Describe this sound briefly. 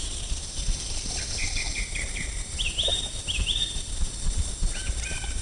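A wolf lapping water and splashing as it moves and lies down in a shallow pool: scattered soft splashes and knocks over a steady low rumble.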